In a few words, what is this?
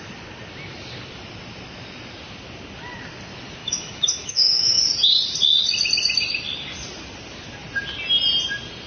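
bird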